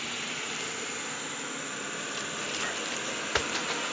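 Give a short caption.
Insects buzzing steadily in a high, even tone, over a haze of noise that slowly grows louder.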